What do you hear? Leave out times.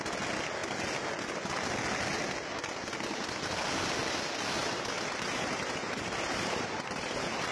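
Firecrackers packed into a large burning effigy going off in a dense, continuous crackle of rapid pops and bangs.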